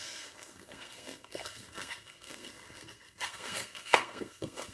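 Air rushing at the nozzle of a long latex twisting balloon, fading out about half a second in, then the rubbery squeaks and crinkles of the inflated balloon being squeezed and handled, with one sharp squeak about four seconds in.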